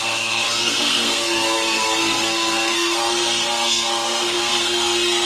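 Grinder fitted with a wire brush running steadily, scouring old flaked paint off a tractor bonnet: a steady motor whine under a bright, hissing scrape, its pitch wavering a little as the brush bites.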